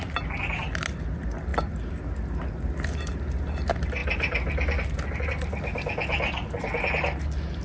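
Kittens eating cooked chicken: repeated short bursts of chewing and gnawing, with a few sharp clicks about a second and one and a half seconds in.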